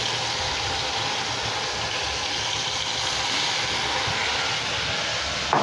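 Marinated chicken drumsticks sizzling steadily in hot oil in a frying pan over a high flame.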